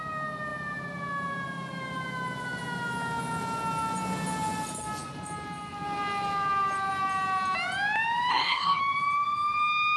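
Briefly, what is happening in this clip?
Fire apparatus siren wailing.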